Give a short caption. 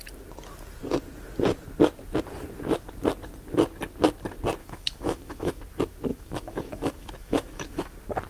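Close-miked chewing of a crunchy pickle spear: many small, irregular crunches and wet mouth sounds.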